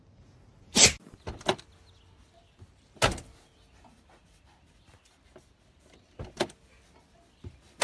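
A sheep butting its head against a car's door: a series of sharp knocks on the door panel at irregular intervals.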